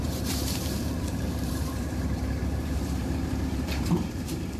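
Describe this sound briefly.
NSG 930 combine harvester's engine idling steadily with a constant hum, while the machine stands still.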